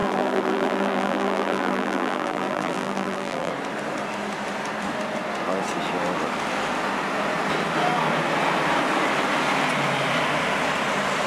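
Steady background din with indistinct voices in it.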